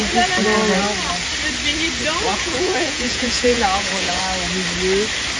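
Steady rain falling on a pond and garden foliage, an even hiss, with voices talking over it throughout.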